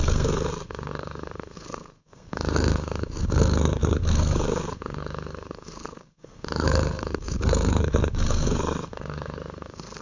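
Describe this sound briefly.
Domestic cat purring close up, a steady low rumble that swells and fades with each breath.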